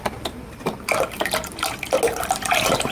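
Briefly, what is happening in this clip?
Wire whisk beating a thick flour-and-milk paste in a stainless steel pot, its wires scraping and clicking against the pot's sides and bottom.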